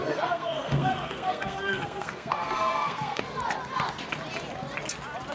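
Many overlapping voices of children and spectators calling and chatting at a youth football game, with no single clear speaker.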